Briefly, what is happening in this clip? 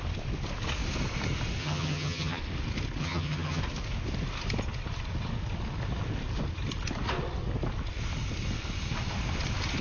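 Wind rushing and buffeting over an action camera's microphone as a mountain bike is ridden over rough ground, with scattered small knocks and rattles.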